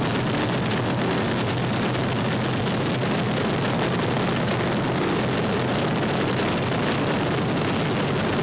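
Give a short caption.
Multi-engine propeller bomber formation droning in flight.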